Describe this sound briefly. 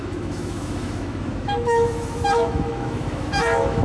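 Approaching diesel freight locomotive sounding its chord air horn in about ten blasts of varying length.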